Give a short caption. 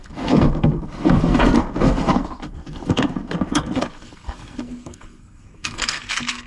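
Hands handling tools and wiring parts.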